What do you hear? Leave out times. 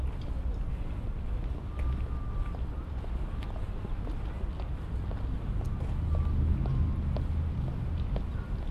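Outdoor ambience: a steady low rumble of wind on the microphone and distant city traffic, with scattered footsteps and faint distant voices.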